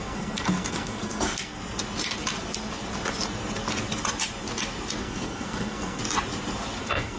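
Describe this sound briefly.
Metal fork clicking and scraping inside a cut marrow bone as the marrow is dug out: a run of irregular sharp clicks.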